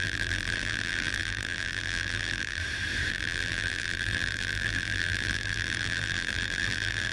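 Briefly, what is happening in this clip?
Zipline trolley pulleys running along the steel cable.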